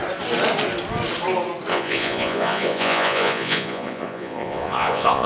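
Indistinct voices of people talking, with a few short, sharp clinks.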